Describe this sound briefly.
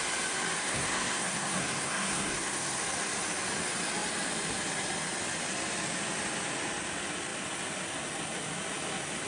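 GWR 'Modified Hall' steam locomotive No. 6960 standing at the platform and letting off steam.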